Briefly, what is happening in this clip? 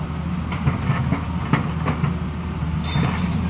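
Tata Hitachi crawler excavator's diesel engine running steadily under load while it digs.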